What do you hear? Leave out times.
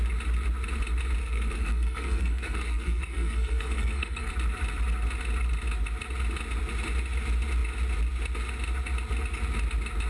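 Wheelbob's wheels rolling fast down a concrete bobsleigh track, a loud steady rumble mixed with heavy wind rushing over the microphone at speed.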